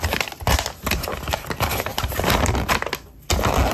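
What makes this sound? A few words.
paper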